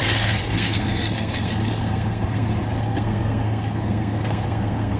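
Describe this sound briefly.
Steady low hum of a car running while parked, heard inside the cabin.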